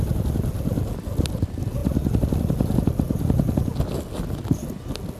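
Dense, low, irregular rumbling of wind and handling noise on the body-worn camera's microphone while a conventional fishing reel is cranked against a fish, with a couple of short sharp clicks.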